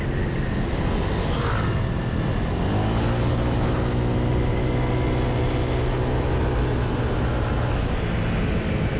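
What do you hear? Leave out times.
Scooter engine running under way at road speed, with a steady rush of wind and road noise.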